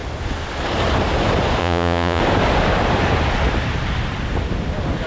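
Wind buffeting the microphone over surf washing in at the shoreline, a steady noisy rush with a heavy low rumble that swells a little about a second in.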